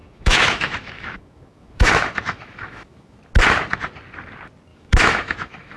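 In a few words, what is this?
rifle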